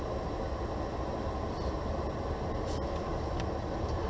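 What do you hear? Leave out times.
Steady in-cab rumble of a 2015 Volvo 670 semi truck on the move: low engine drone mixed with road and tyre noise, with a few faint clicks.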